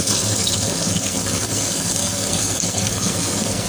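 Sliced onions sizzling in hot mustard oil in an iron kadai: a steady frying hiss.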